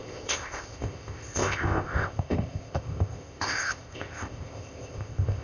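A utensil stirring food in a cooking pot: a few short scrapes against the pot with scattered light clicks and taps.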